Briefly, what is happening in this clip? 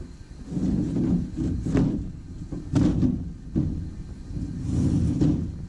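Scraping, rubbing and a few sharp knocks as a panel is slid and shifted in a metal drop-ceiling grid.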